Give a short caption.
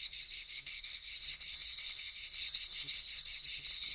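Insects chirring.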